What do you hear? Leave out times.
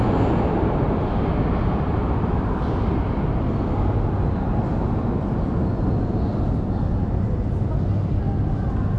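Moscow Metro train running along a station platform.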